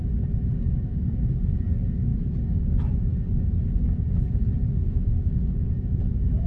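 Steady low cabin rumble of an Airbus A330 taxiing, heard from inside the cabin over the wing. Its Rolls-Royce Trent 700 engines are at low taxi thrust.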